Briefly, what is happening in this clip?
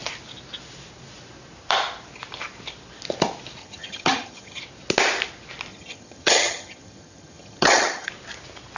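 Silicone push-bubbles of fidget toys, a Simple Dimple and a pop-it, being pressed one at a time.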